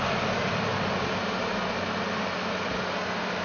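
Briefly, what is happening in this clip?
Off-road SUV engines running hard under load while a Toyota 4Runner stuck in deep snow is pulled on a tow strap by a Mitsubishi Pajero Sport, with a wavering whine over the engine note.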